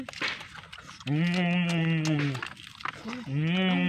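A boy's voice making two long drawn-out calls, each held more than a second and falling slightly in pitch, the second starting about three and a half seconds in.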